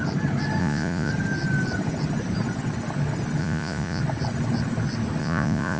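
Outdoor ambience: a steady low rumble under a rhythmic high chirping of insects, with a faint high call, like a distant bird's honk, about half a second in.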